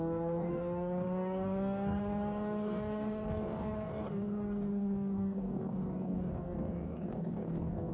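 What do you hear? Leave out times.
Sport motorcycle's engine under hard riding on a race track. The engine note falls under braking and climbs under acceleration through the corners, with a few sudden steps in pitch at gear changes, over a steady rush of wind.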